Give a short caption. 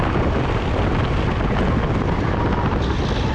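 Racing kart engine running hard under the driver.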